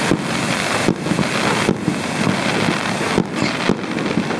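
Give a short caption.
Ground fountain firework (Pyrostar Ice Berg Vulkan, 190 g) burning.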